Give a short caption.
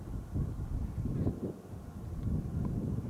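Wind buffeting the microphone in uneven gusts of low rumble.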